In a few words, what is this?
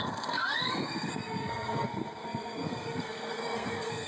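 toy electric motor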